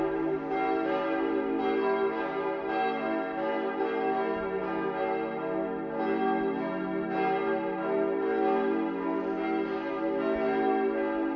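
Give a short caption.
Full peal of the Pauluskirche's church bells, all bells swinging at once so their strokes overlap in an irregular, continuous clangour, rung to call to Sunday service.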